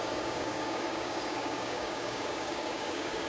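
Cooling fans of running ASIC cryptocurrency miners and the duct fan exhausting their heat, a steady whir with a faint hum underneath.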